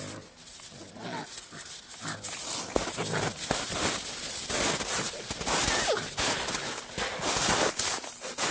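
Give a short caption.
Snow crunching and crackling in rapid irregular bursts, with 7-week-old Siberian husky puppies growling and yipping as they wrestle and chase in it.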